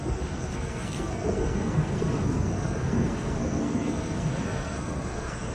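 Steady low rumble of background noise with faint, indistinct voices mixed in.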